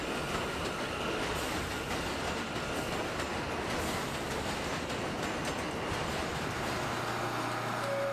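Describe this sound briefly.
Bombardier R179 New York City subway train running past along an elevated platform: a steady rumble with wheel clatter on the rails.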